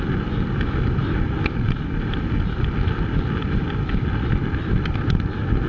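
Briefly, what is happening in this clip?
Steady rumble and rattle of a running model train's wheels and motor on the track, heard from on board the moving train, with faint scattered clicks.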